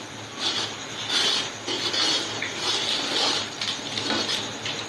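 Slotted metal spoon stirring wet masala and scraping against the inside of a metal cooking pot, in uneven strokes.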